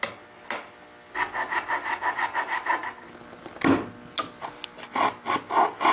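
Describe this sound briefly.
Steel chisel cutting through freshly glued wood veneer, held against a steel square: a few light clicks.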